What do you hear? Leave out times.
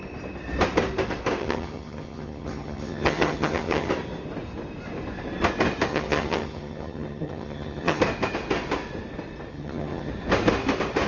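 Freight train of tank cars rolling past.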